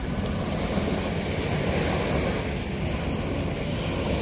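Sea waves washing gently onto a beach, a steady wash with wind rumbling on the microphone.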